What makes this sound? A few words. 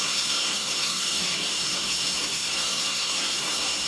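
circular saw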